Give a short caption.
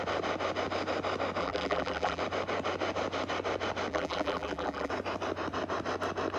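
Handheld spirit box sweeping through FM radio stations.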